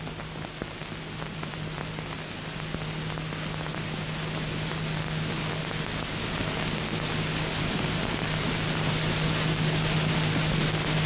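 Hiss and crackle of an old film soundtrack, with scattered sharp clicks and a steady low hum, growing steadily louder.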